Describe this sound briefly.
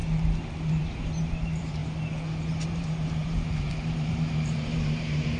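Birds chirping.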